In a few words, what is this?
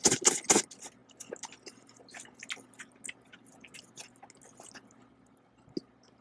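noodle slurping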